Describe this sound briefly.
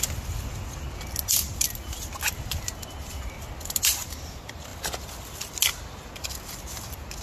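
Dry dead twigs being snapped by hand for kindling.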